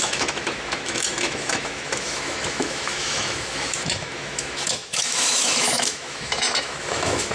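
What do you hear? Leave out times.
Metallic clicking of hand tools working T45 Torx bolts on a car's underbody tunnel brace.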